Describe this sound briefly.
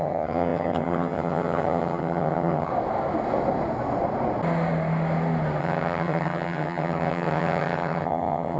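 Off-road 4x4 engines revving hard under load, in a string of short clips whose engine pitch jumps at each cut. The revving rises and falls.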